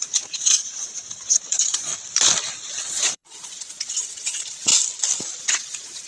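Leaves and twigs rustling and crackling as plants are handled, with scattered sharp snaps, over a steady high hiss.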